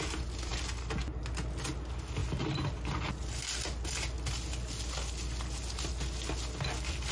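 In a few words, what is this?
cling wrap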